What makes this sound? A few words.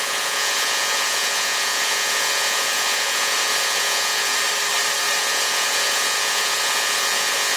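milling machine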